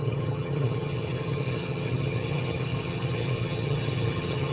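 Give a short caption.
Puritan Bennett 840 ventilator running its short self-test with the patient Y open.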